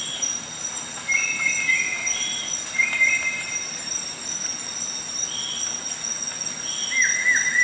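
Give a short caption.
Insects chirping: short high chirps in little clusters.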